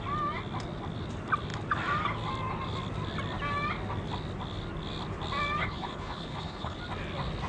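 Chickens clucking: a scatter of short calls from hens, several of them bending up and down in pitch.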